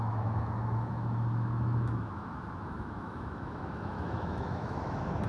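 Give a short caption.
A low motor hum over a steady rushing noise.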